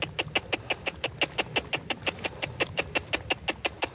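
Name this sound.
animal call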